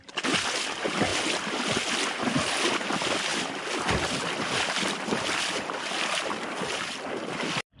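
Booted feet splashing quickly through shallow seawater, a dense run of overlapping splashes that cuts off abruptly near the end.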